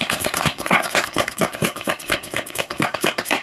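A deck of oracle cards being shuffled in the hands: a fast, even run of card clicks, about ten a second.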